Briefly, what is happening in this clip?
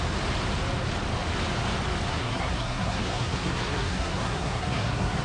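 Motorboat under way: the engine drones steadily and low, while the wake churns and splashes behind the stern. Wind is blowing on the microphone.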